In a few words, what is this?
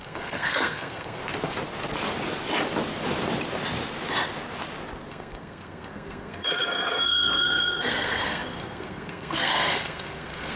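alarm clock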